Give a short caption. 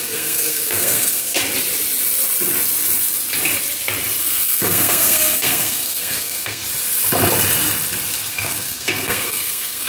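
Sliced onions frying in hot oil in a wok, sizzling, with a wooden spatula stirring them and scraping and knocking against the pan.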